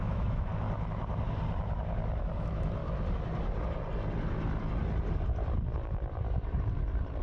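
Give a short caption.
Bell UH-1H Huey firefighting helicopter flying and hovering close by: its turboshaft engine and two-blade main rotor run steadily, with a continuous rotor beat.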